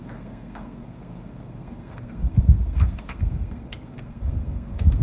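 Green coloured pencil working on paper laid on a desk: light ticks and scratches at first, then from about halfway runs of quick low thuds and scratches as the strokes press against the tabletop.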